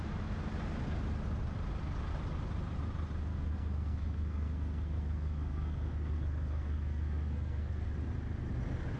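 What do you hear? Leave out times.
City street traffic: motor vehicles passing.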